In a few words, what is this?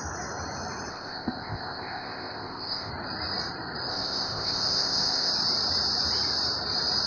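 insects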